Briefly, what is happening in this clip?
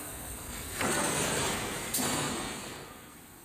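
Heavy impact-bonding press for pot bottoms running with a steady mechanical rumble.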